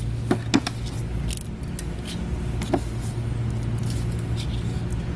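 A steady low hum in the background, with a few small clicks and knocks from hands working the new timing belt onto the cam gears: three clearer knocks, two of them close together under half a second in and one about two and a half seconds in.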